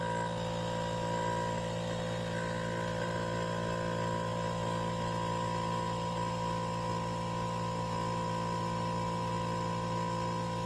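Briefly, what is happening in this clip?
Hermetic refrigerator compressor, rigged as a DIY air compressor, starting up and running with a steady low hum and a faint higher whine. It is quiet, reading only about 60 to 63 dB on a meter held right next to it.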